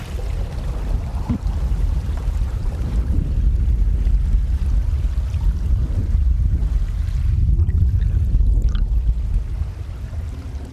passage sous la cascade du troue noir avec un hydrophone
Reunion, 29 July 2010, 20:05